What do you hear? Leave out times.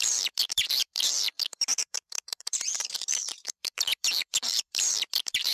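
Swiftlet call recording of the kind played to lure swiftlets into a nesting house: many high-pitched swiftlet chirps and twitters in quick succession, chopped by frequent brief silences.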